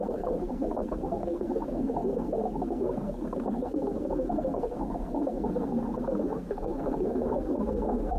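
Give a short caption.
Underwater water ambience: a continuous dense bubbling and gurgling, steady throughout.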